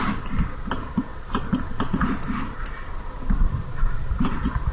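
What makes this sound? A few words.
computer mouse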